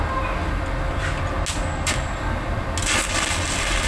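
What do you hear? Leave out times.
Stick arc welding on a tricycle sidecar's steel frame with a small inverter welder.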